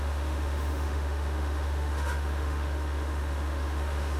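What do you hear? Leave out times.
A vehicle engine running steadily.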